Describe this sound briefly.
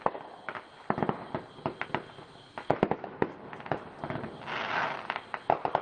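Fireworks going off in dense, rapid volleys of sharp pops and bangs with crackling stretches.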